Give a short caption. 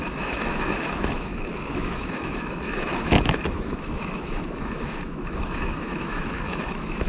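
River water flowing steadily around a wading angler.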